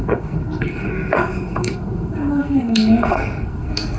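A woman tasting a sip of red wine: a few small clicks and one sharp tap about a second in, then a short 'mmm' hum that falls in pitch.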